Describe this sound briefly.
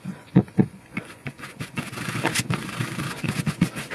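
A cloth rubbing over an old leather knife sheath on a cutting mat: a faint, soft, scratchy wiping.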